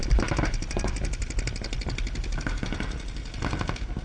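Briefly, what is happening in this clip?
Paintball markers firing: a fast rattle of pops in rapid strings, with a few separate sharp cracks.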